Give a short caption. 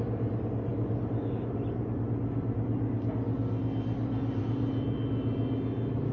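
A large engine running steadily, a continuous low droning hum that holds one pitch throughout.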